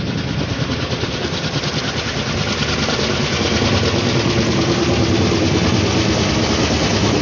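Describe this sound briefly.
Firefighting helicopter carrying a water bucket on a long line, flying overhead with its rotor beat growing steadily louder as it approaches.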